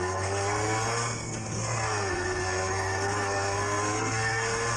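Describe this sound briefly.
Suzuki PV moped's 50 cc two-stroke single-cylinder engine accelerating through the gears.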